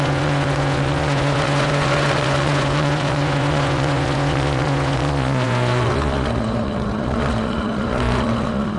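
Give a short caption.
Small motorcycle engine running at steady high revs on the move.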